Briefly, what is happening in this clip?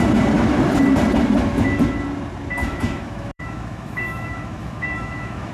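KTX-Sancheon high-speed train passing, its wheels rumbling steadily on the rails.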